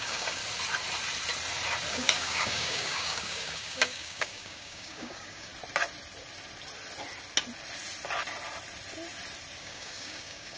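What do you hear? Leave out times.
Food frying in a pan, sizzling steadily.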